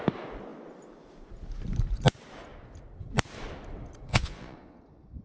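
Three 12-gauge shotgun shots, about a second apart, each a sharp crack with a short echo.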